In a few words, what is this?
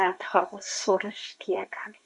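woman's voice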